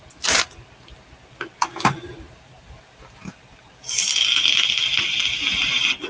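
A few light knocks and clicks as a cardboard knife box and a bag of stickers are set down on a table, the loudest just under half a second in. After a pause, a steady high hiss runs for about two seconds.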